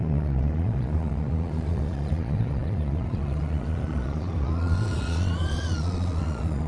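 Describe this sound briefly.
Micro FPV quadcopter's BetaFPV 1102 13500kV brushless motors with 40 mm tri-blade props, heard faintly in flight as a thin whine that rises and falls in pitch with throttle changes, over a steady low rumble.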